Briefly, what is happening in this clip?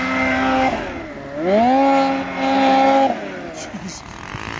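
Two-stroke turbo snowmobile engines revving up and down as the sleds ride through deep powder.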